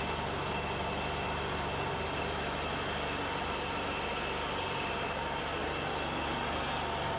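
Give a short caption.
2002 Sea-Doo GTX DI's Rotax 947 direct-injection two-stroke twin idling steadily, kept running while its throttle position is reset with a diagnostic tool.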